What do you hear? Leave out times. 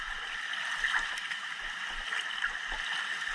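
Pool water sloshing and splashing against a camera held at the surface, with the splashes of a swimmer's front-crawl strokes coming closer, over a steady hum from the hall. Irregular low thumps and small clicks of water run through it.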